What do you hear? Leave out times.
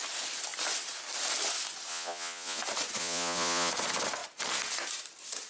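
Crumpled brown paper envelope being unfastened and opened by hand: the stiff paper crinkles and rustles continuously with many small crackles.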